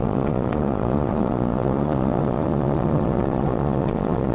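Steady road and engine noise heard from inside a pickup truck's cab while driving at speed, with a low, even hum.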